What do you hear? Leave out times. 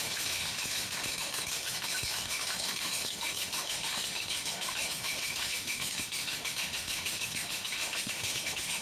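An engine running steadily at idle, a low hum under a dense, high-pitched hiss of rapid ticking.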